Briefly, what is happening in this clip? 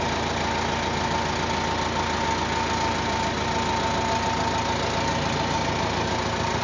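An engine running steadily at idle, with a deep pulsing rumble and a constant whine above it.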